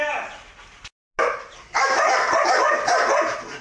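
A dog barking in a rapid, dense run starting about one and a half seconds in.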